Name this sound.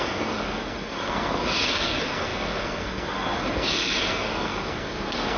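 breathing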